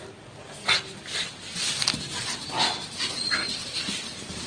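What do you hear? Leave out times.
A puppy digging in loose sand.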